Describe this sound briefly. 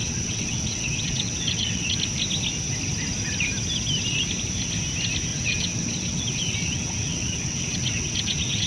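Many small birds chirping and calling, with short chirps and a few falling notes, over a steady high-pitched insect drone.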